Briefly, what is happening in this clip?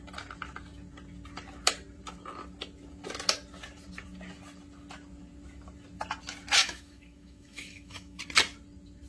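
Scattered plastic clicks and knocks from a Campark T70 trail camera being handled: its hinged case is opened and batteries are pushed into the battery compartment. A low steady hum runs underneath.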